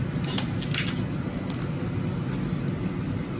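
Ice cubes clinking and water stirring as a hand moves okra pods around in a bowl of ice water, a few short clicks in the first second or so, over a steady low hum.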